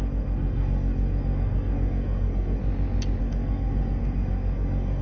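Low, steady rumble of a car's running engine heard inside the cabin, pulsing evenly several times a second. It cuts off abruptly near the end.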